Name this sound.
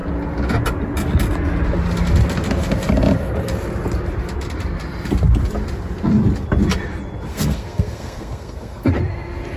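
engine hum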